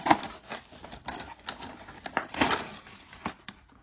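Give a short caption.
A toy's cardboard blister card and clear plastic blister being torn open and crumpled by hand.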